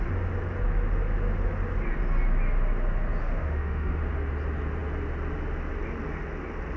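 Steady layered purple noise, an even hiss heaviest in the lows, with a low hum underneath that shifts pitch a few times.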